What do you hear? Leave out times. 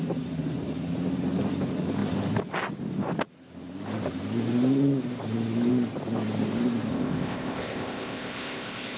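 Vehicle engine running as it tows a rider on a toboggan over a dirt track, its pitch rising and falling with the throttle. Wind buffets the microphone.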